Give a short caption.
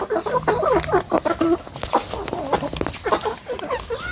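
A flock of chickens clucking in many short overlapping calls while pecking at feed, with a few sharp knocks among them.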